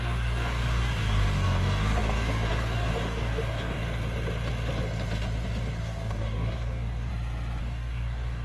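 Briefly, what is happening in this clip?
Diesel engine of heavy earthmoving equipment running steadily.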